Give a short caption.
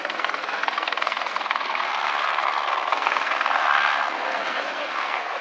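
RAF Squirrel HT1 helicopter, a single-turbine Eurocopter AS350, flying a display pass, with its steady rotor and turbine noise.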